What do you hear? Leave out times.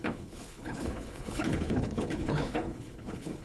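A part being wiggled and forced out from the underside of a car: irregular knocks, rattles and scrapes as it catches on the surrounding plastic.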